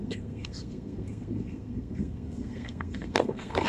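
A person faintly chewing a crunchy cookie, with a few light crinkles of its plastic wrapper; the crunching and crackling get louder in the last second.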